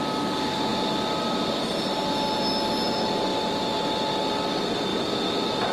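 MTR C-Train metro train moving slowly along the platform: a steady hum and whine of its running equipment, with several held tones. A sharp click near the end.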